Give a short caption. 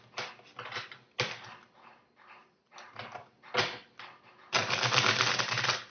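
A deck of tarot cards being shuffled by hand.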